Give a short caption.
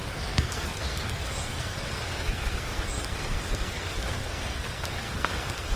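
Steady rain falling, with scattered sharp pops from the crackling wood fire.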